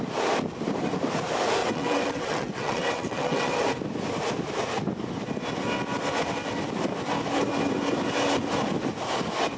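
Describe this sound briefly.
EMD diesel locomotive working hard under acceleration, a steady engine drone heard from a coach behind it, with wind rushing past and the train running on the rails.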